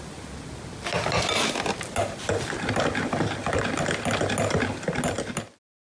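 Rapid, irregular clicking and tapping against a glass mixing bowl as a hand mixer's beaters work flour into the batter. It starts about a second in and cuts off abruptly near the end.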